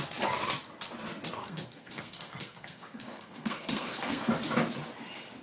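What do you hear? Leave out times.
Two pet dogs fussing right at the microphone, with whimpering.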